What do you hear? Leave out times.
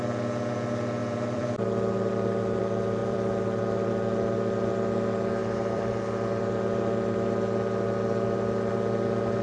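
The Rotax 582 two-stroke engine and propeller of a Spectrum Beaver ultralight droning steadily in cruise flight, heard from on board.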